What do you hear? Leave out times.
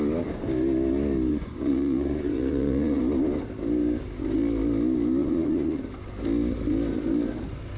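Two-stroke dirt bike engine revving up and down over and over as the throttle is worked along a trail.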